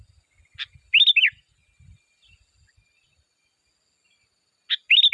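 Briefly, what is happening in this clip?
Sooty-headed bulbul calling.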